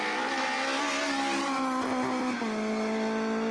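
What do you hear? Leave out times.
Škoda Felicia Kit Car race engine revving hard, its pitch repeatedly rising and falling as it accelerates and lifts through hairpins.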